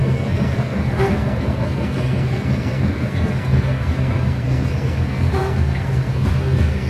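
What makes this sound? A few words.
freight train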